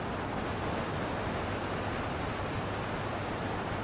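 Ocean surf breaking on the beach, a loud, steady rushing noise.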